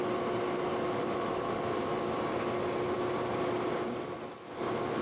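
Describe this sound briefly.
DC TIG welding arc at 200 amps running a fill pass in a steel pipe groove.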